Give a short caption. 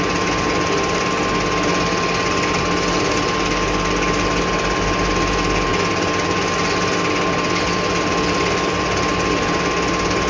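Film projector running: a steady mechanical whirr and clatter with a constant hum.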